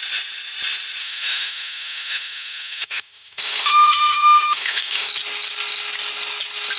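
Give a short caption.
Solvent spraying with a hiss from a parts-washer nozzle over an injection-pump camshaft.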